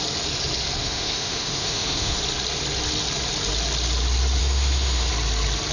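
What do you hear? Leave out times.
Livewell aerator pump running, its perforated spray bar showering water into the livewell: a steady splashing hiss of falling water.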